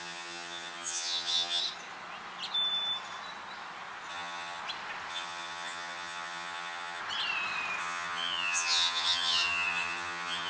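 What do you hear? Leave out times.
Wild songbirds calling over a steady outdoor hiss: scattered short chirps.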